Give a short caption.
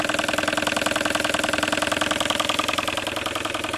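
Small model steam engine running steadily with rapid, even exhaust beats, its flywheel belt-driving a stepper motor used as a generator.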